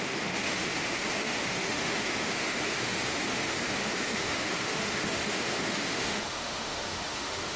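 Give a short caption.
Rushing water of a mountain stream, a steady even rush.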